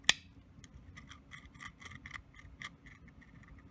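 Flat file drawn in short, light strokes across the corner of a stamped-steel pistol magazine's feed lip, a few strokes a second, smoothing off the rough edge left by the stamping. A sharp click stands out near the start.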